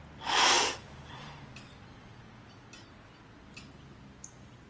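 A woman's single short breath, then a few faint clicks.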